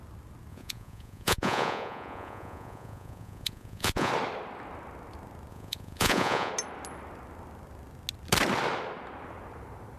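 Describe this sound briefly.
Springfield XDm 5.25 pistol fired in slow aimed fire.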